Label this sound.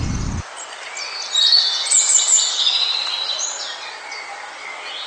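birds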